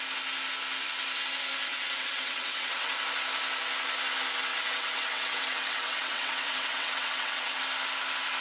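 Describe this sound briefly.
Metal lathe running with the knurled brass bar spinning.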